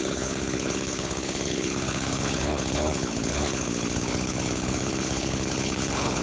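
Small two-stroke engine of an Echo 1260 power pruner pole saw running, its revs dipping and rising a few times about halfway through. Near the end the engine runs down and stops: it is being stalled by covering the intake with the air filter off while giving it throttle, so it starves of air and cuts off.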